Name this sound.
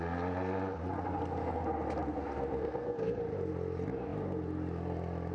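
motorcycle engine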